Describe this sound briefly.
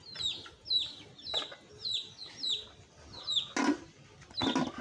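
Chickens peeping.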